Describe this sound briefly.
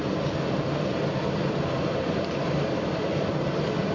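Vadas deep-frying in a kadai of hot oil: a steady sizzle with a few faint pops, over a constant low rumble.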